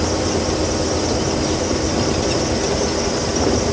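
Open safari game-drive vehicle driving along a dirt track, heard from on board: a steady low hum of the running engine and the moving vehicle.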